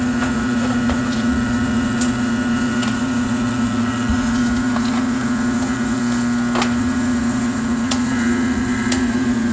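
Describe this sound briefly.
Steady electrical hum and buzz from inside an Autool LM706 A/C recovery machine switched to vacuum, with a few faint clicks and knocks. The vacuum pump does not run: the machine is faulty.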